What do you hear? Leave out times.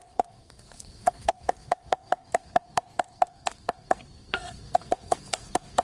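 A large kitchen knife chopping rapidly on a wooden board, mincing fish with chillies.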